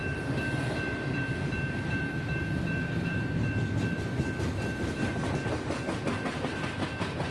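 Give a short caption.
Double-stack intermodal container train rolling past: a steady rumble and clatter of steel wheels on the rails as the well cars go by, with a thin, steady high-pitched tone over it.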